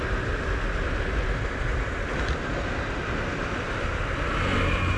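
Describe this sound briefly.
Motorcycle engine running while riding, under a steady rush of wind and road noise.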